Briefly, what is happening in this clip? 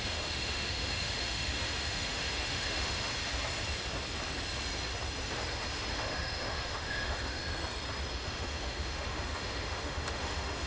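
Amtrak passenger train rolling past with a steady low rumble and a thin, high wheel squeal.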